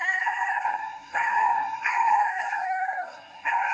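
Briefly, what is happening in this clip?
A boy imitating an animal call with his voice: four drawn-out calls, each sliding down in pitch.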